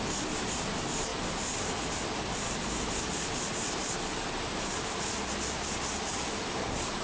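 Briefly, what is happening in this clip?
Coloured pencil scratching on colouring-book paper in runs of quick short shading strokes.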